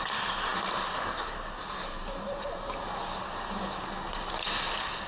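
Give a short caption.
Hockey sticks and puck clacking on the ice in a scramble at the net.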